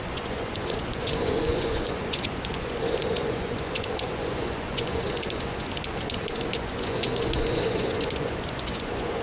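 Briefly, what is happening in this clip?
Underwater crackling: many faint, irregular sharp clicks.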